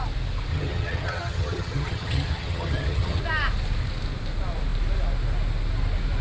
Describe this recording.
Fish Market, Sony PCM D50 + Soundman OKM II